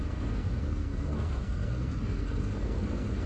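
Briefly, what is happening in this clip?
Engine of a Van Diemen RF01 Formula Ireland single-seater running at fairly steady revs.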